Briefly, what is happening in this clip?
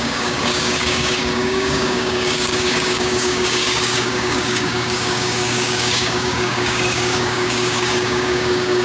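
A ten-gallon Shop-Vac wet/dry vacuum running steadily, its motor giving a constant whine over the rush of air, with occasional short clicks and rattles.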